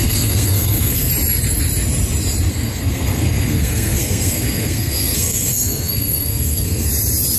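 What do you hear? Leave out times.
Intermodal freight cars (trailers on flatcars and double-stack containers) rolling past at track speed: a steady low rumble of wheels on rail, with faint high wheel squeals now and then.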